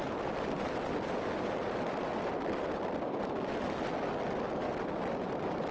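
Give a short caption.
Steady rush of wind buffeting the microphone on the open deck of a car ferry underway, mixed with the ship's engine and water noise. It stays even throughout.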